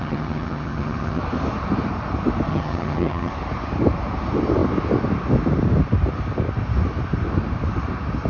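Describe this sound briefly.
Airbus A320-214's CFM56 jet engines running steadily, a constant whine-and-rush with no spool-up, while wind gusts buffet the microphone with irregular low rumbles.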